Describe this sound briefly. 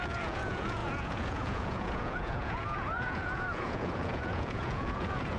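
Roller coaster train running on its track: a loud, steady rumble of the cars and wind on the microphone, with riders' shrieks and yells wavering in pitch over it.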